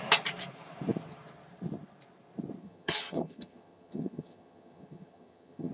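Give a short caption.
Small steel parts clinking on a steel welding table as they are handled and set down.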